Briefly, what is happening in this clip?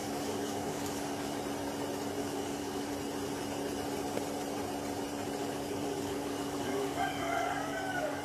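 Milking machine vacuum pump running with a steady hum while transparent-can units milk cows.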